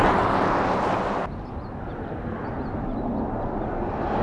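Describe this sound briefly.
Porsche Taycan Turbo electric sports car driving past again and again: a rush of tyre and wind noise that swells and fades with each pass, about nine passes, some cut off abruptly.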